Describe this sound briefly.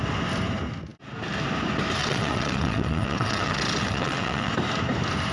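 Passenger train running on the rails, heard from an open carriage window.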